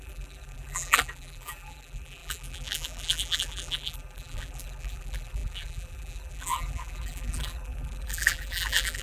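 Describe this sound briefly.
Plastic instant-coffee sachets crinkling as they are handled, torn open and tipped into a mug, with scattered clicks and light clinks in irregular clusters over a steady low rumble.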